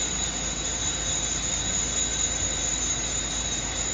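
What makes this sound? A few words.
bells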